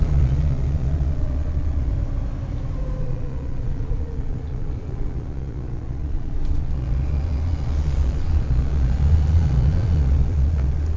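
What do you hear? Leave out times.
Volvo B7TL double-decker bus's diesel engine running under way, heard from inside the bus: a deep, pulsing rumble with faint whines that rise and fall in pitch.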